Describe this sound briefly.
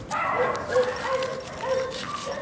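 A frightened dog whining in short, repeated high whines.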